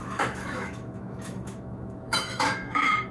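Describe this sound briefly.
Utensils clinking and scraping against a plate as a stuffed fish fillet is slid off with a spatula: a few scattered sharp clinks.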